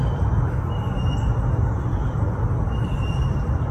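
Jet airliner, a FedEx Boeing 757 freighter, passing overhead with a steady low engine rumble.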